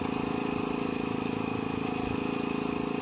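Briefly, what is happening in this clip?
An engine aboard a fishing boat running steadily, with a constant even hum.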